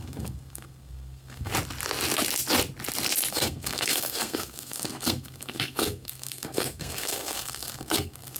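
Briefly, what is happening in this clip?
Sticky crunchy slime packed with foam beads being stretched and squeezed by hand: dense, irregular crackling and popping.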